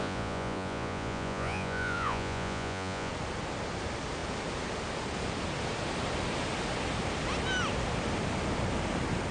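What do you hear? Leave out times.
Ocean surf breaking and washing up the beach: a steady rush of waves and foam.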